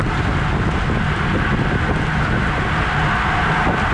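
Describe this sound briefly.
Steady wind rush over the microphone of a camera on a racing bicycle ridden at speed in a criterium, with a steady hum of tyres and drivetrain beneath it.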